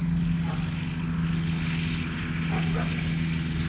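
Light aircraft engine and propeller running with a steady drone as the microlight rolls on the grass after landing, with wind rumbling on the microphone.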